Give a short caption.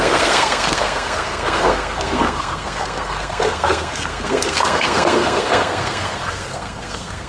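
Polar bears swimming and splashing in a pool, the water sloshing with repeated splashes.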